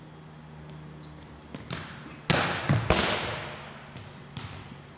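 A volleyball being struck and hitting the hardwood gym floor: two loud slaps about half a second apart, halfway through, ringing out with a long hall echo, among a few lighter ball taps.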